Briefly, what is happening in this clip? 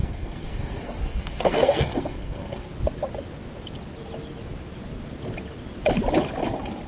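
Water splashing and sloshing around a landing net at the side of a fishing boat.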